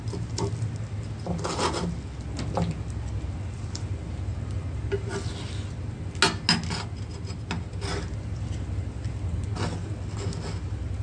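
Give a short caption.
Spatula and wooden chopsticks scraping and tapping on a frying pan as fried eggs are cut and lifted: scattered short scrapes and clicks over a steady low hum.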